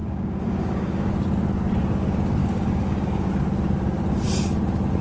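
Albin Vega 27 sailboat's inboard engine running steadily under way, a low pulsing hum that fades in at the start. A brief hiss comes about four and a half seconds in.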